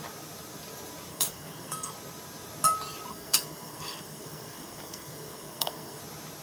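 Metal spoon and fork clinking and scraping against a ceramic plate while eating: about half a dozen sharp clinks spread over several seconds, one ringing briefly about three seconds in.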